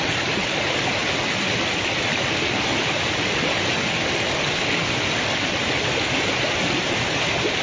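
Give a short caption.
Mountain stream rushing and splashing over boulders, running high the day after a rain shower.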